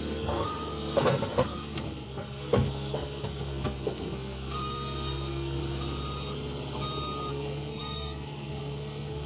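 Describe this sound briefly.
Cat 289D compact track loader's diesel engine running under load, with its backup alarm beeping in several spells as it reverses. A few sharp knocks and clanks from the machine working the logs come through now and then.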